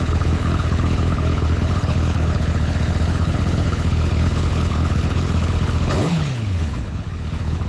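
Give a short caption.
Honda CBR1000RR inline-four engine idling steadily through a TSR aftermarket muffler.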